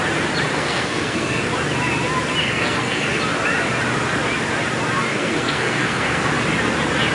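Steady outdoor background of many distant voices talking at once, with short high chirps scattered through it.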